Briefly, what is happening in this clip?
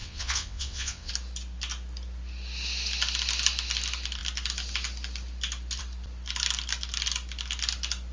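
Typing on a computer keyboard: irregular bursts of keystrokes separated by short pauses, as lines of code are entered.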